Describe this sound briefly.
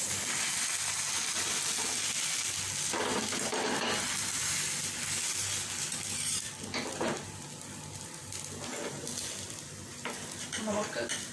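Dosa batter sizzling in a hot nonstick frying pan as it is poured and spreads, with a metal ladle or spoon scraping and knocking against the pan now and then.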